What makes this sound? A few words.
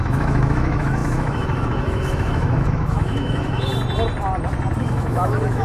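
motorcycle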